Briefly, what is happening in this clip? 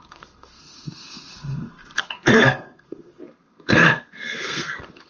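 A man groans, coughs and breathes hard through his mouth from the burning heat of a Carolina Reaper chilli.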